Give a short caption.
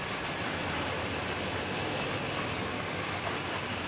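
Four-blade horizontal batten-slicing machine running steadily while it saws a timber beam fed through by spiked rollers. Its motors and blades give an even, loud whine over a hiss.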